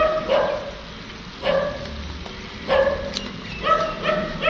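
A dog barking repeatedly: short barks that come in quick clusters of two or three, about ten in all.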